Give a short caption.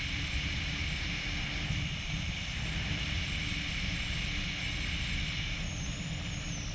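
Steady wind rushing and buffeting over a helmet-mounted camera's microphone during descent under a parachute canopy.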